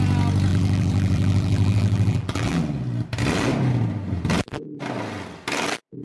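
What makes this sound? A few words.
car engine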